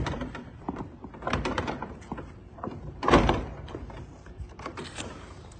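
Multi-panel sliding glass patio door being unlatched and worked open: scattered clicks and knocks from the latch trigger and panel, with one louder, longer noise about halfway through and a sharp click near the end.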